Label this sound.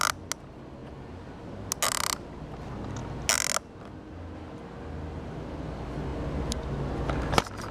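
baby toy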